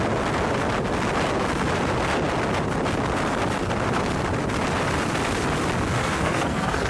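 Strong wind rushing over the microphone in a steady, dense roar.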